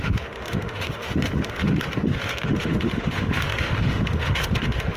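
Aluminium foil crinkling and rustling in irregular bursts as a foil-wrapped package is handled and unwrapped, over uneven low rumbling of wind on the microphone.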